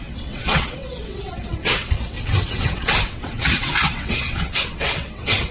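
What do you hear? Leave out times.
Large kitchen knife cutting the rind off a whole pineapple, giving irregular crisp cuts and scrapes, with occasional sharper knocks of the blade against a metal tray.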